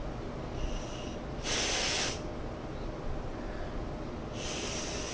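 Breath blown through a thin plastic nozzle into a unicorn balloon ball's valve, heard as hissing puffs of air: a short, strong puff about two seconds in, then a longer steady hiss starting near the end.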